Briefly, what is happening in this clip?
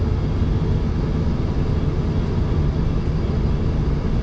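Scania truck heard from inside the cab while driving, a steady low engine drone with road noise.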